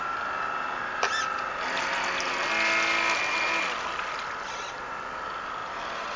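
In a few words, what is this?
RC boat motor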